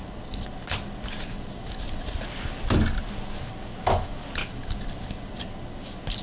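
Sports cards being handled and set down on a table: a handful of sharp taps and clicks, the loudest about three seconds in.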